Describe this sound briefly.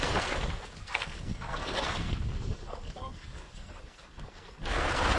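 Shallow pond water sloshing and splashing around a wader's legs and a gill net being worked by hand.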